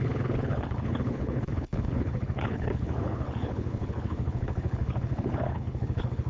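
Yamaha Grizzly ATV's single-cylinder engine idling steadily with a rapid even pulse, cutting out for an instant about one and a half seconds in.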